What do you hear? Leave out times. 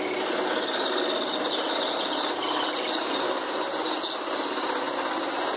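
Drill press boring into a wooden block with a carbide-tipped tile circle-cutting bit.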